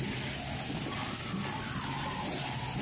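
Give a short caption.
Silicone spatula scraping and lightly knocking against a nonstick kadai as chopped walnuts and khoya are stirred and fried in ghee. The knocks come at irregular intervals, several times, over a quiet background.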